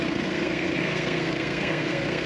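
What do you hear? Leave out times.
Honda CRF250L single-cylinder four-stroke engine running at low revs, heard from on board the bike. Its pitch wavers up and down with the throttle.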